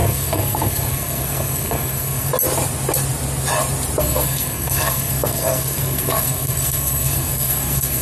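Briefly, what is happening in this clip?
Wooden spatula stirring and scraping chopped onions frying in a nonstick pan, with a faint sizzle and irregular clicks of the spatula on the pan.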